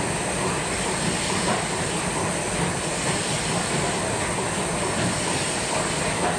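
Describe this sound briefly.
The TSS Earnslaw's twin triple-expansion steam engines ticking over at idle, a steady mechanical clatter of rods and valve gear with a constant hiss. The engines are barely turning, being warmed up slowly.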